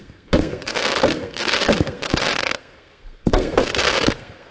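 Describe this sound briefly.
Zeus Fireworks 'Dubai Adventures' 209-shot Category 2 firework cake firing.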